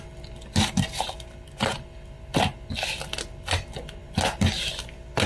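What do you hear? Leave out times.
Hands stretching, folding and kneading a thick slime: an irregular run of sharp sticky clicks and pops, with a few longer hissing stretches as the slime pulls apart.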